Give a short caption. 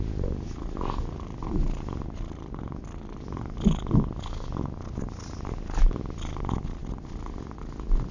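Munchkin kitten purring steadily and contentedly, a low pulsing rumble close to the microphone, with a few louder low bumps along the way.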